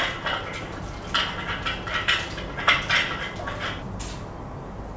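Hard parts being handled and put down: a run of clattering knocks and scrapes for about four seconds, then it settles.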